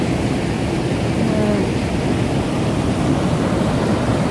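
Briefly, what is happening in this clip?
A rain-swollen mountain stream pouring over a small cascade: a steady, loud rush of water that stays even throughout. The stream is running high and muddy after days of heavy rain.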